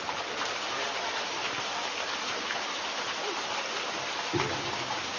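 Steady rushing noise of running water, with a brief voice about four and a half seconds in.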